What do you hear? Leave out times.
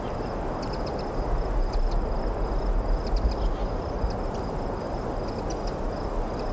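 Crickets chirping steadily in a high, pulsing trill over the distant hum of traffic from the valley below, with wind buffeting the microphone in low rumbles.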